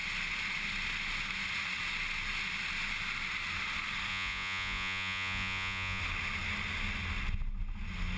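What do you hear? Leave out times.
Heavy wind rush over a Corvette Z06 at track speed, with its V8 engine running underneath.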